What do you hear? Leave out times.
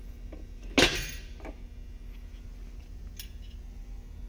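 A main bearing shell being taken out of the bare Toyota 2AR-FE engine block.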